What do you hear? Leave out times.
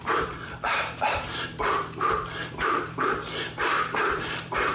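A man breathing hard.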